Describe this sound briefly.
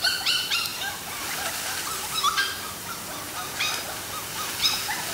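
Puppies whimpering and squealing: many short, high-pitched cries, often several at once.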